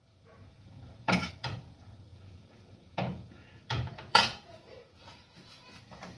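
Metal utensils knocking and scraping against frying pans and a metal plate as food is dished out: a handful of sharp clinks, the loudest about four and a half seconds in.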